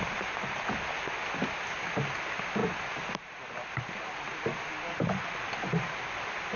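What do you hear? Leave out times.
A long, freshly cut bamboo pole hauled through wet undergrowth: scattered knocks and scrapes as it bumps the ground and stalks.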